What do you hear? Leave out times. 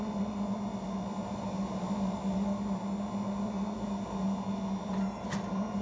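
Forge press running with a loud, steady hum as its dies slowly squeeze a glowing Damascus billet.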